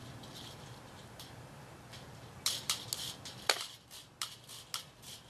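Tin snips cutting across quarter-inch hardware cloth mesh: a run of short, sharp metallic snips, mostly in the second half, after a quieter start.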